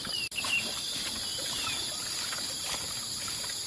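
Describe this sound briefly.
Steady chorus of insects singing in several high-pitched bands.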